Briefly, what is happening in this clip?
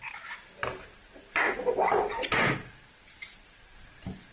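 Handling noises as a white cardboard box and a Bluetooth speaker are slid apart and set down on a table: a few short scrapes and knocks.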